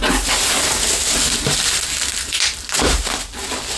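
Bubble wrap and plastic packaging rustling and crinkling as hands dig through a cardboard box, with a cluster of sharper crackles about three seconds in.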